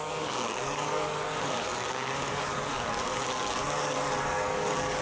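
Ryobi ONE+ 18V cordless string trimmer's electric motor running with a buzzing whine that wavers a little in pitch as the line cuts into tall grass and weeds.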